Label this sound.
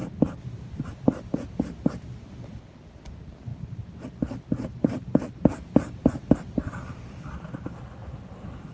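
pencil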